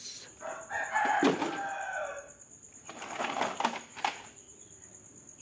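A rooster crows once, starting about a second in, followed by a few sharp plastic clicks and knocks of toy vehicles being handled.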